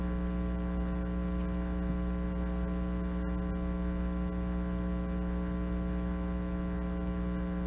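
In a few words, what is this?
mains hum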